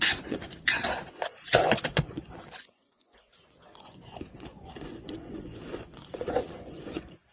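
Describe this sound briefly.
Close-miked crunching and chewing of a mouthful of combined freezer and humidifier frost: dense runs of crisp crackles as the soft, snow-like ice is bitten and crushed, broken by a couple of short pauses.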